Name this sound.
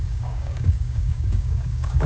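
kitten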